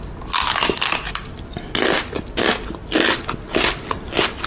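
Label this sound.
kissing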